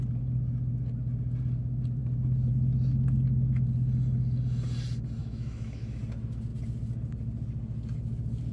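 A vehicle's engine idling with a steady low hum, heard from inside the cab, with faint chewing and paper rustles over it.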